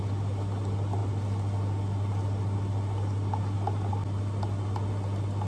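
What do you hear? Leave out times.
Steady low hum of cafe equipment, with a few light clicks and small ticks from utensils, cups and a spoon stirring in a plastic jug.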